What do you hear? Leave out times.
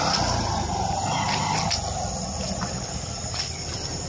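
Rural outdoor ambience: insects buzzing with steady high tones over a low rumble, with a few faint clicks.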